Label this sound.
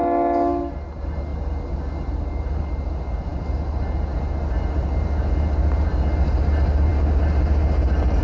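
train horn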